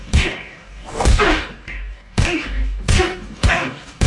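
Boxing-glove punches landing on a body, about six sharp padded smacks at uneven intervals.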